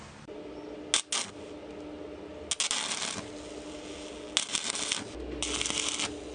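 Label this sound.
welding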